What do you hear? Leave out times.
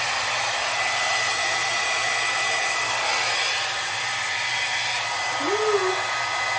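Small hair dryer running on its low setting, a steady rush of air with a thin steady whine, blowing poured acrylic paint across a canvas.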